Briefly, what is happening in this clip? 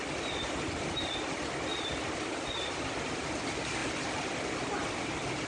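Heavy rain falling steadily, an even hiss.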